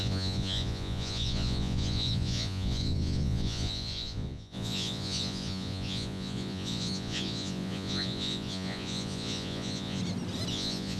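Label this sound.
birds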